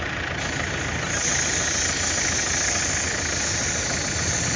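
Engine of a 4x4 SUV running steadily as it drives through soft sand on a dune track, with a hiss that grows brighter about a second in.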